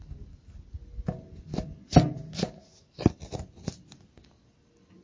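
A run of sharp, irregular taps or knocks, about a dozen over two to three seconds. The loudest comes about two seconds in, and they die away about four seconds in.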